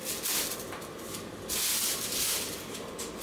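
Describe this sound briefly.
Thin plastic bag crinkling and rustling in short bursts as a cat paws at it on top of an air purifier.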